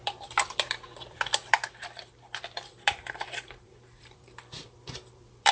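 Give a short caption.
Slime being squeezed and pushed out of small plastic jars and a plastic bottle by hand: sticky squelches and crackles mixed with clicks and taps of the hard plastic containers and lids. The sounds come in bursts separated by short pauses.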